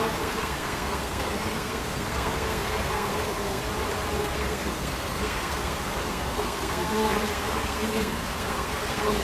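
Buckfast honey bees buzzing at the hive entrance as they fly in and out. The buzz is steady and wavers a little in pitch.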